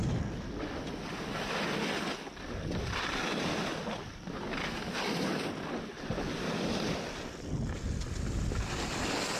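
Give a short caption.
Skis hissing and scraping over the snow on a downhill run, with wind buffeting the camera's microphone.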